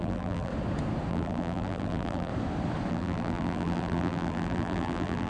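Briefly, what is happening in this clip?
Wind noise on the microphone over breaking surf and waves washing up a sandy beach, a steady loud rush.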